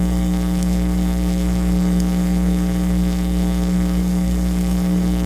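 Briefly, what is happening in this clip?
Steady electrical mains hum with a buzzy edge and a hiss of static, unchanging throughout.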